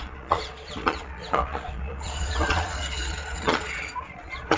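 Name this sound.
passenger train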